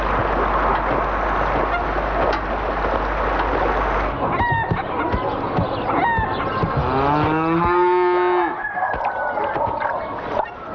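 A steady rushing noise that cuts off about four and a half seconds in, giving way to farmyard chickens: two short calls, then a rooster crowing once about seven and a half seconds in, and more short calls near the end.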